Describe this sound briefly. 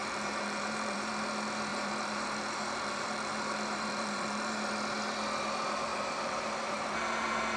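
Milling machine spindle running flat out, about 3,500 rpm, with a very small end mill taking light quarter-millimetre cuts along a keyway slot in a shaft under flowing coolant. The hum is steady.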